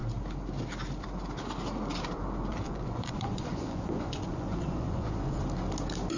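Scissors snipping a small piece of white material: a few faint, sharp snip clicks spread through, the loudest pair near the end.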